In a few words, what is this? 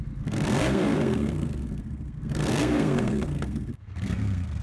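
motorcycle engine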